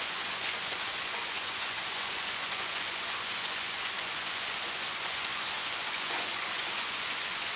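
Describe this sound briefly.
Heavy rain falling steadily, an even dense hiss of drops.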